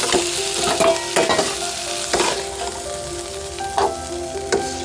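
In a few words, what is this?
frying food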